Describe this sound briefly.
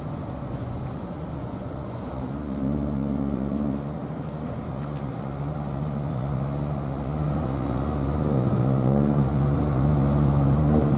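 Small passenger ferry Kuki-maru's diesel engine running as the boat pulls away.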